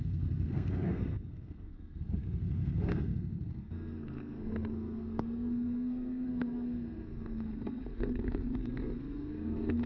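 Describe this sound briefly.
ATV engine revving in repeated surges, its pitch rising and falling as the throttle is worked.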